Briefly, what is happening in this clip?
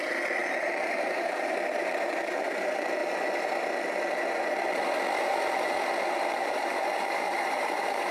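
Homemade gas burner firing into a small fireclay-lined melting furnace.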